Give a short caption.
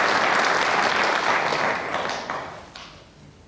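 Snooker audience applauding a pot.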